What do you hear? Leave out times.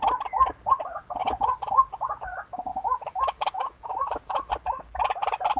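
White-breasted waterhen calling.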